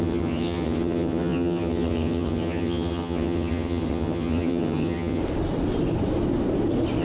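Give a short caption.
Steady, high-pitched insect drone of crickets or cicadas.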